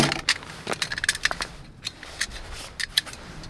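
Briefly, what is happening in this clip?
Metal parts of a portable steel fire box clinking, rattling and scraping as it is unpacked and assembled, with rustling of its fabric carry bag. Scattered sharp knocks and clicks come through the whole stretch.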